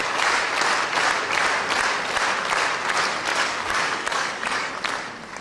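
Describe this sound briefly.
Concert audience applauding, the clapping falling into a regular rhythm.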